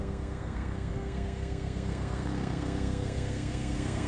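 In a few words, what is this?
engine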